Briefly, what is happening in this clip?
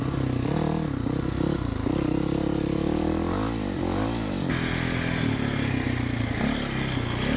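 Four-stroke single-cylinder enduro dirt bike engine being ridden off-road, its revs rising and falling constantly as the throttle opens and shuts.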